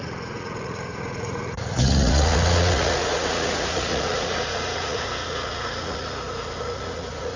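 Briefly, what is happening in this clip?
Kohler fuel-injected engine of a Miller engine-driven welder starting up and running steadily on its newly replaced high-pressure fuel pump.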